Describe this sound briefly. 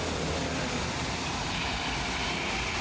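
Road traffic at a railway level crossing.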